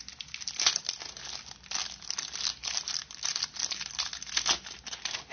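Thin plastic wrapping crinkling and rustling in the hands as a camera battery is pulled out of it, in irregular crackles that thin out near the end.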